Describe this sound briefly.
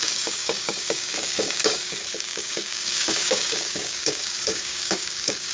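Pork fat, onion, garlic and alamang (fermented shrimp) sizzling in hot oil in a wok, with a metal spatula repeatedly scraping and clicking against the pan as the mixture is stirred.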